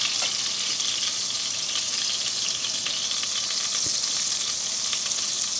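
Butter and olive oil sizzling in a cast iron pot as the butter melts: a steady, soft sizzle with faint crackles.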